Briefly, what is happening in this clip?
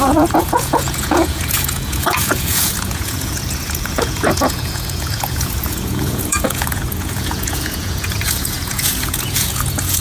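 Hens pecking at yogurt and feed in a plastic dish: scattered sharp taps of beaks on the dish.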